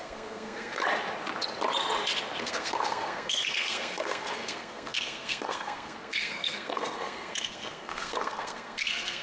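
Tennis rally on a hard court: the serve, then the ball struck back and forth with racquets, a sharp hit about every second, with short high squeaks between the hits.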